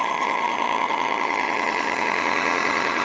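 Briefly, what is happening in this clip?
Radio-controlled model MAN tipper truck running as it tows a trailer: a steady engine-like hum with a whine that rises and falls slightly. The sound changes abruptly several times.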